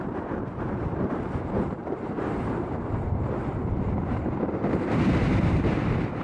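Jet engine roar from an arriving Boeing 747-400 airliner: a loud, steady, rumbling noise with wind buffeting the microphone. It grows brighter and hissier about four and a half seconds in.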